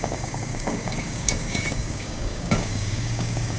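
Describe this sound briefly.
Hot oil sizzling softly in a kadhai as fried peanuts are scooped out with a wire spider strainer, with a few light clicks and clinks of the metal strainer against the pan.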